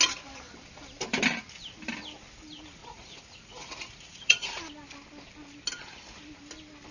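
Slotted steel spoon knocking and scraping against a steel kadhai and plate as deep-fried manchurian balls are lifted out of hot oil, over a soft sizzle of frying. There are a few sharp clanks, the loudest about four and a half seconds in.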